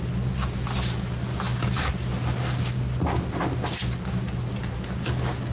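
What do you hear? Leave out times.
Card stock being handled and slid on a desk: faint paper rustles and scrapes with a few light taps.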